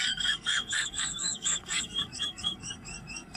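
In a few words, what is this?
bird call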